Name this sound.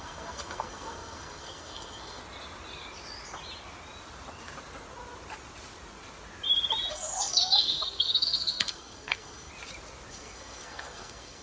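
songbird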